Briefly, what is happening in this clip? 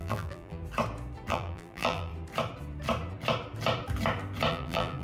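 Chef's knife slicing green peppers into thin strips on a wooden cutting board.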